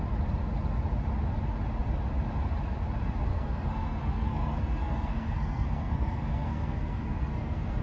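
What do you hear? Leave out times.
In-cabin driving noise of a 2001 Ford E-350 camper van cruising at highway speed: a steady low engine drone over continuous road and tyre rumble.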